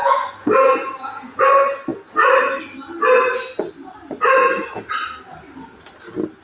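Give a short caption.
A dog barking repeatedly and insistently.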